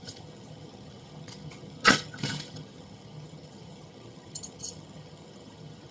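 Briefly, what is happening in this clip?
Metal bolts and mounting parts clinking and knocking as they are handled and fitted during chassis assembly: a handful of separate sharp clinks.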